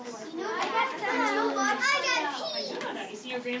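Young children's voices, several talking and calling out over one another at once.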